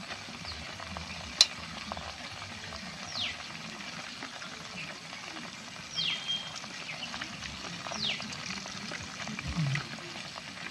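Hot oil sizzling and crackling quietly in an iron kadai as deep-fried chicken leg pieces are lifted out with a wire strainer. A bird gives a short falling whistle about five times, every few seconds, and there is one sharp click about a second in.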